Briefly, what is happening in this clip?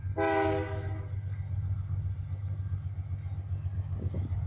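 A GE C44-EMi diesel-electric freight locomotive approaching, its engine drone growing steadily louder as it nears.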